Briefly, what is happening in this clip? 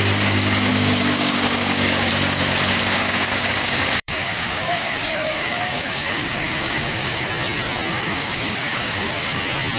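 Heavy rain pouring onto a paved road and the plants around it, a steady hiss.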